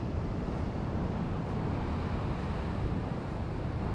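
Sea surf washing against a rocky shore, a steady rush of noise with no breaks.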